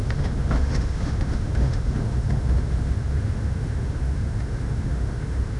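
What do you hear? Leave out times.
Car being driven, heard from inside the cabin: a steady low rumble of engine and road noise, with scattered small clicks and knocks.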